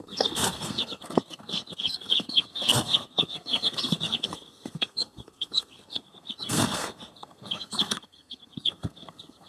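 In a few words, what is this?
chicks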